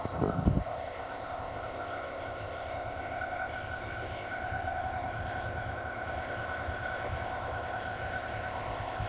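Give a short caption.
Class 66 diesel-electric freight locomotive working a loaded stone train, its turbocharged two-stroke V12 running under power.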